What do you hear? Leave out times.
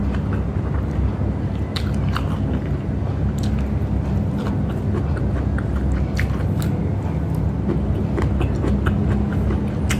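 Close-up chewing and eating mouth noises, with scattered short smacks and clicks over a steady low background hum.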